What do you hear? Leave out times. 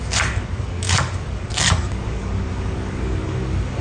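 A chef's knife tapping on a bamboo cutting board as garlic and a red onion are cut.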